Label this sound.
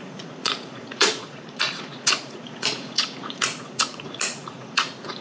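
chewing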